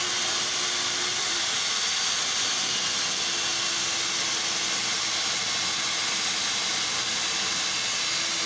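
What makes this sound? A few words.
core drill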